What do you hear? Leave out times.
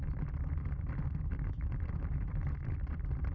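Vehicle driving on a gravel dirt road, picked up by a camera on its front bumper: a steady low rumble of the vehicle and its tyres on the gravel, with wind on the microphone.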